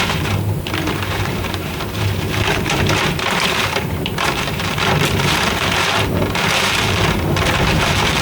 Soundscapes > Indoors
Wind & Rain on Window
Recording of a stormy night with rain lashing against the window. Recorded on phone.
atmospheric, field-recording, rain, rain-on-window, storm, stormy, weather, wind-howling